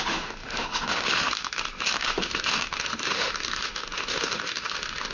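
Packaging of a blind-box mini figure crinkling in the hands as it is opened and felt through, an irregular run of small crackles.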